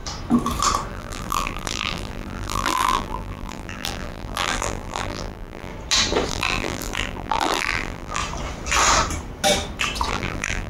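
Close mouth sounds of people eating fried chicken feet and spicy noodles: irregular wet chewing smacks and clicks, one or two every second.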